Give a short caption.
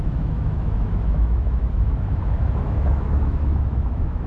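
Low, continuous rumble from a camera on a moving bicycle: tyres rolling over paving stones and wind on the microphone.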